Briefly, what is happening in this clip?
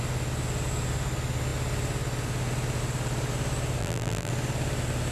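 Grob G 109B motor glider's flat-four engine and propeller droning steadily, heard inside the cockpit during flight.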